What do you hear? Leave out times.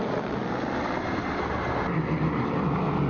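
Mi-24 attack helicopters flying past: a steady, loud rush of rotor and turbine noise.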